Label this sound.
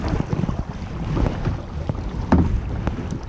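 kayak paddle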